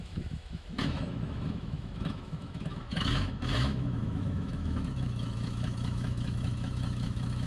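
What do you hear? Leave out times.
The 1976 Chevrolet C10's inline-six engine running.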